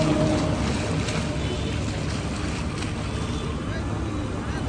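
River waves washing and lapping against a grassy, rocky bank, heard as a steady rush. Strong wind rumbles on the microphone underneath.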